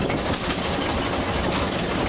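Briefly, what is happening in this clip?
Steady running noise of a 2-foot narrow-gauge steam train, heard from the car coupled right behind locomotive No. 10, a 1904 Vulcan: wheels rumbling on the rails as the engine works along.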